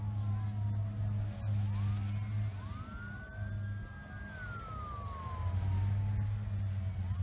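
Emergency sirens wailing, several overlapping tones rising, holding and falling slowly, over a steady low engine drone.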